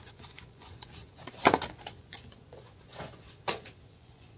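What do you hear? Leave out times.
Clear plastic packaging insert and cardboard window box of a Funko Pop vinyl figure handled as the figure is taken out: scattered crinkles and rustles with a few sharper clicks.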